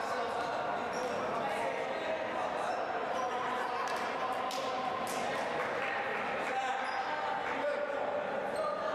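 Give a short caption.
Basketball bouncing on a hardwood gym floor and sneakers squeaking, amid spectators' indistinct chatter echoing in the gym.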